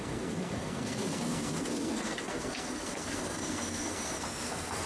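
A steady low rumble with scattered footsteps.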